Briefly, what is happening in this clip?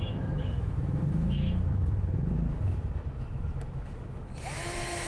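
Cordless drill-driver driving a screw through a steel picture-hanger plate into a wooden board.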